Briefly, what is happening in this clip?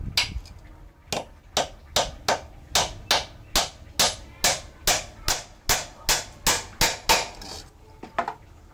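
Hammer driving nails into a wooden stool.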